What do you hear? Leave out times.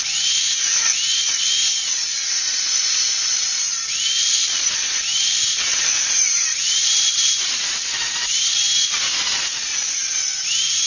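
Handheld angle grinder with an abrasive disc grinding the edge of a forged steel sickle blade to smooth it: a steady hissing grind whose whine repeatedly rises and falls in pitch.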